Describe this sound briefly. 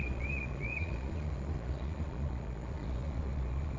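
Steady outdoor background noise.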